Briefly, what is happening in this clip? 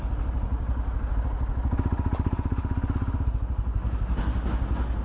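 Royal Enfield Himalayan's single-cylinder engine running while the bike is ridden on the road, a steady rapid pulsing exhaust note.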